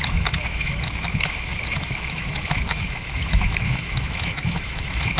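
Racing canoe moving through water, with a steady rumble of wind on the microphone and a few faint, irregular light knocks.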